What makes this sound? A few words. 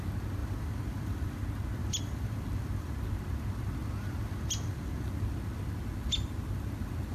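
squeak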